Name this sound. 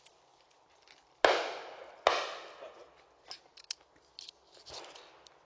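shotgun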